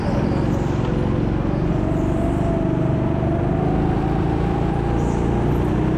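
Go-kart engine running steadily at speed under a continuous noisy rush, its pitch climbing slowly through the middle and then holding.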